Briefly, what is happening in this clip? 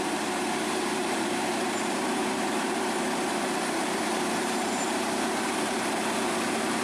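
Scania R580 truck's V8 diesel engine pulling a lowboy trailer loaded with an excavator at crawling speed, running steadily and growing gradually louder as the truck approaches.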